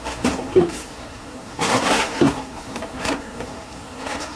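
Wooden beehive frames and boxes being handled: a few scattered light knocks and scrapes of wood on wood, the loudest about two and a half seconds in.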